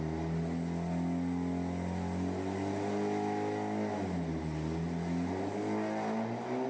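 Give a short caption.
2019 Honda Civic Sport's turbocharged four-cylinder breathing through a Ktuned full exhaust, running steadily.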